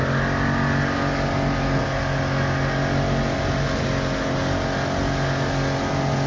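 A Suzuki DT65 65 hp two-stroke outboard running steadily at speed, pushing a rigid inflatable boat, with one unchanging engine note. The rush of water from the boat's wake is heard under it.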